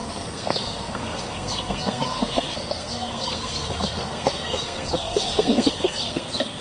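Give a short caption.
Marans rooster and hens clucking and giving short calls now and then while foraging, over a fast, high chirping in the background.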